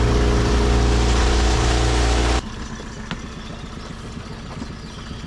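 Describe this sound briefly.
Tohatsu 9.8 hp four-stroke outboard motor running under way.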